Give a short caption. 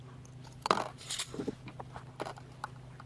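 A circuit board being handled and turned over on a plastic storage box.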